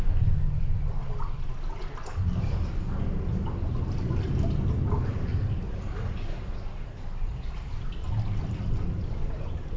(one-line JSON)
{"title": "Suffolk, Minsmere - sluice gate", "date": "2021-12-19 14:20:00", "description": "Minsmere New Cut carries the waters of the Minsmere River more directly out to the North Sea via this sluice gate.\nMarantz PMD620.", "latitude": "52.24", "longitude": "1.63", "timezone": "Europe/London"}